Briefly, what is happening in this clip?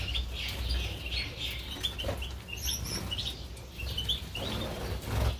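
A mixed flock of canaries and small finches in an aviary, chirping and twittering without pause, with wings fluttering.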